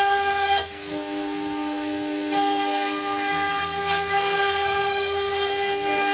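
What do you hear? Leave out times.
CNC router spindle running with a steady high whine as its bit cuts 4 mm flat fibreglass sheet, over a hissing cutting noise. The tone shifts slightly a few times.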